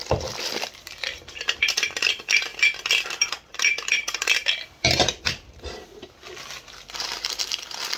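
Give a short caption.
Plastic packaging from a Funko Soda can crinkling and rustling as it is pulled out and unwrapped.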